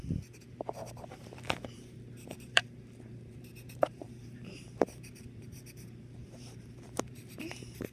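Pencil drawing short strokes on paper: quiet scratching with a few sharp taps a second or so apart as the tip touches down, over a faint steady hum.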